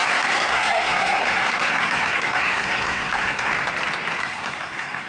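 Audience applauding, a dense patter of hand claps that fades away over the last two seconds or so.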